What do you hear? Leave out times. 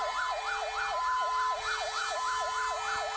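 Fire engine sirens sounding together in several patterns at once.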